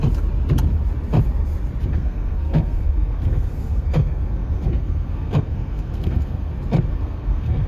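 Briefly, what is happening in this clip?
Car windshield wipers sweeping a snowy windshield.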